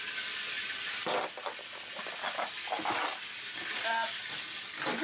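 Hornby Dublo Bo-Bo diesel model locomotive running round three-rail track with a steady rattling hiss, broken by a few short clatters of model railway pieces being picked up and handled.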